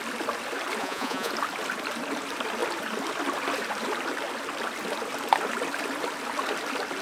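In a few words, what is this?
stream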